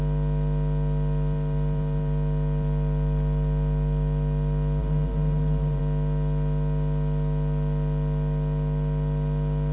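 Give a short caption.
A steady electrical mains hum with a stack of overtones, unchanging throughout, which cuts in and cuts out abruptly.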